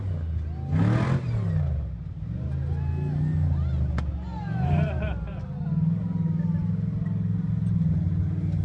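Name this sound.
buggy engine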